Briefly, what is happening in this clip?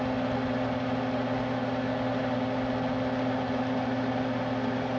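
Steady hum of a kitchen exhaust fan running, several fixed tones over a even whir, with no change in pitch or level.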